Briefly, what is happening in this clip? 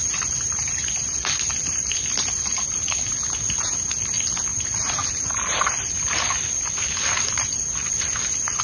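Steady high-pitched drone of insects in the surrounding woods, with a few sharp clicks now and then.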